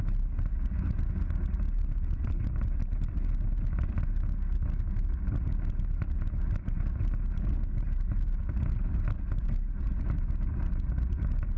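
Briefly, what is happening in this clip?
Polaris 900 side-by-side driving on a rough dirt track: a steady low rumble of engine and drivetrain with wind on the microphone, picked up by a camera on the hood. Frequent small rattles and knocks come from the bumpy ground.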